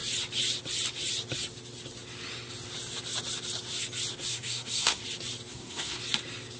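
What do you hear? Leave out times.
Paper towel rubbed briskly over a laptop's plastic keys and palm rest: a run of irregular wiping strokes with a few sharper clicks from the keys.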